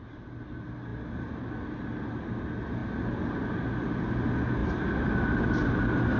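New York City subway train approaching through the tunnel, its rumble growing steadily louder.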